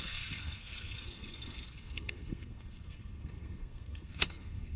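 Fishing reel and tackle being handled: a soft hiss in the first second, a few light clicks, then one sharp metallic click with a brief ring about four seconds in, over a steady low rumble on the microphone.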